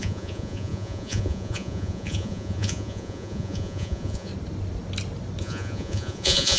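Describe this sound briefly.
A person chewing a forkful of food from a sloppy joe meal, with faint scattered mouth clicks over a low steady hum.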